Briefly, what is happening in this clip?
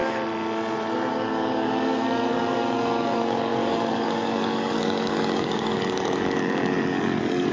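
Engine and propeller of an RC aerobatic airplane in flight, running continuously with the pitch sliding up and down repeatedly as the throttle changes and the plane passes.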